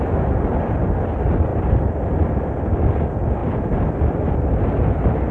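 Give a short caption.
Steady low rumble of road and wind noise from driving in traffic.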